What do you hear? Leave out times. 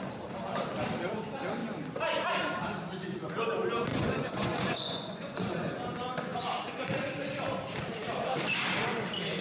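A basketball bouncing again and again on a hardwood gym floor, each bounce sharp and echoing in the large hall, with players' voices calling out between them.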